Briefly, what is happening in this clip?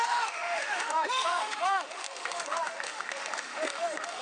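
A crowd of spectators shouting and cheering at once, many raised voices overlapping without a break, calling encouragement to grapplers on the mat.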